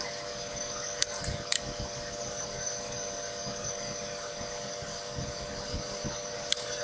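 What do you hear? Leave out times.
A steady background hum made of several constant tones, with a few faint, scattered clicks.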